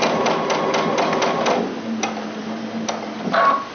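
Domestic sewing machine stitching slowly along a napkin hem, its needle strokes ticking about five times a second. The machine slows to a few separate stitches in the second half as the needle nears the miter fold where it is to stop before the fabric is pivoted.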